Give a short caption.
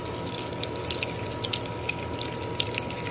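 Butter sizzling faintly with fine crackles as it browns in a stainless steel bowl: its water has cooked off, so the boiling bubbling has died down and foam is rising, the stage where it starts to brown.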